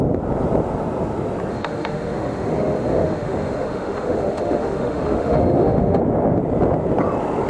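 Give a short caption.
Wind rushing and buffeting over an action camera's microphone on a moving electric scooter, a dense rumble that rises and falls, with road noise and passing car and motorcycle traffic.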